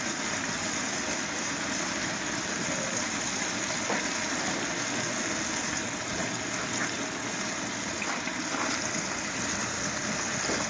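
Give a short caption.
Large steel cooking pot of chicken and chickpeas boiling over a wood fire: a steady bubbling hiss, with a few faint clicks.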